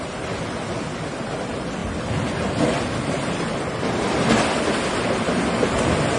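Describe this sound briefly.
Ocean waves crashing: a continuous rush of surf that swells as each wave breaks.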